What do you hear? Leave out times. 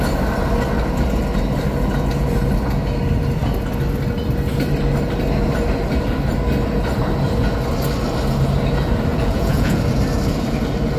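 Freight train of covered hopper cars rolling past on the yard track, the wheels clicking over the rail joints, over a steady low rumble and hum.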